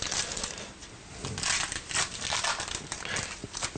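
Foil wrapper of a 2018 Illusions football card pack being torn open and crinkled while the cards are pulled out: a run of soft crackling rustles, loudest in two bursts near the middle.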